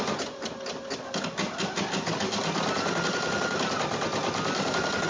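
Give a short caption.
Brother PE800 single-needle embroidery machine stitching out a design: a fast, even needle clatter over a motor whine.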